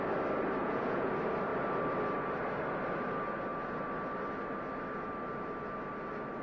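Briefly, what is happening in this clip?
Motorized sprayer blowing a fine mist over trees.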